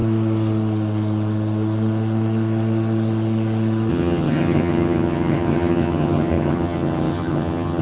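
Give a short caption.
EGO 56-volt cordless electric lawn mower running while cutting grass, its motor and spinning blade giving a steady hum with an even-pitched whine at constant speed. The deck is fitted for side discharge.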